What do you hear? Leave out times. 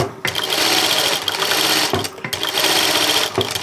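Juki DDL-900B industrial lockstitch sewing machine running at a steady speed, stitching fabric through a gathering foot.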